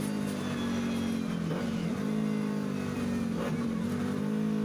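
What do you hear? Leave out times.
Toyota Starlet KP61's 4A-GE 20-valve four-cylinder engine heard from inside the cabin, pulling hard on track. The revs climb.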